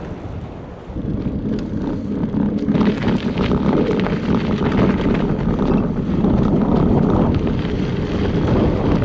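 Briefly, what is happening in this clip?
Hyper Explorer mountain bike on a trail.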